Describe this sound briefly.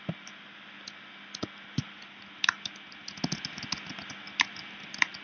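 Typing on a computer keyboard.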